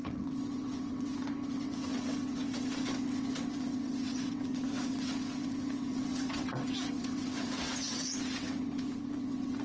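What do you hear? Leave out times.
Cardboard box and packaging being opened and handled: scattered rustles, scrapes and light knocks over a steady low hum.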